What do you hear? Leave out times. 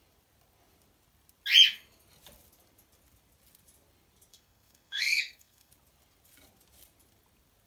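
17-day-old white dove squabs peeping.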